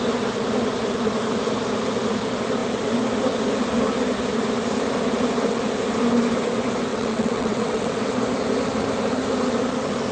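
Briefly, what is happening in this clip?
A honeybee swarm buzzing in a steady, dense hum.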